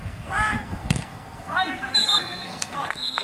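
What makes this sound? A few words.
referee whistle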